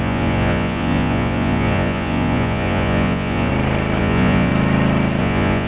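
The Honda petrol engine of a portable log-rounding machine running steadily under load, its pitch wavering slightly, with a hiss above it as the cutter head takes a rough rounding pass along the log.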